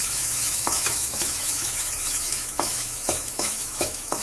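Besan (gram flour) roasting in ghee in a kadhai, sizzling steadily while a wooden spatula stirs and scrapes through it, with short sharp knocks of the spatula against the pan, more of them in the second half. This is the last stage of roasting the grainy besan for laddoos.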